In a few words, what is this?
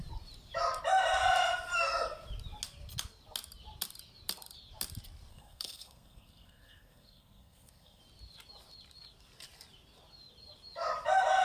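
rooster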